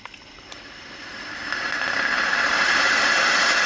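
Long draw on an OBS Engine-series rebuildable vape tank with its top airflow fully open: a hiss of air rushing in that builds over about three seconds and cuts off suddenly. There are a few faint clicks in the first two seconds.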